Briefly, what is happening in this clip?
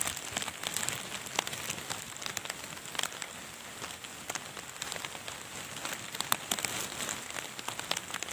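Steady rain pattering, with drops falling on open water.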